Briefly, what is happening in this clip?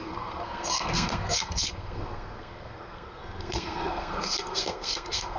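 Spring-loaded desoldering pump (solder sucker) snapping as its plunger is released to draw molten solder off keyboard switch pins.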